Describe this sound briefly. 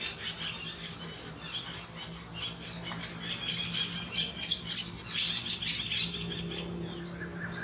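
Wild birds chirping outdoors, with a few short rising calls and a quick repeated trill.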